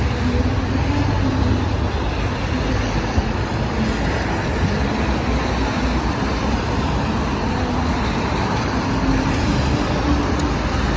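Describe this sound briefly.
Steady city street traffic noise: cars driving along a wet road, a continuous low rumble with tyre hiss.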